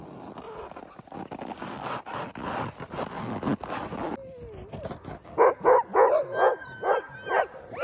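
Sled dogs barking and yelping excitedly. First comes a dense, rough din of many dogs together. From about five seconds in, loud, sharp, high yips follow at about three a second, with a thin whine running under them.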